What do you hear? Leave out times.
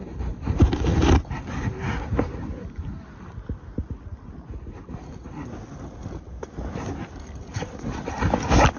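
Close handling noise: rustling with several sharp knocks.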